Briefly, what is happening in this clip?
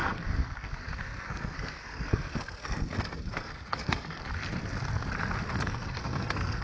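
Mountain bike riding over a rough trail: tyres on dirt and stones and the bike rattling, a steady low rumble with scattered clicks and knocks.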